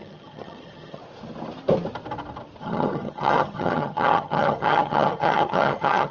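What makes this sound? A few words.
handsaw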